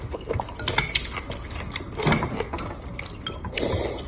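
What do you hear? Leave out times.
Metal spoon and chopsticks clinking against a soup bowl.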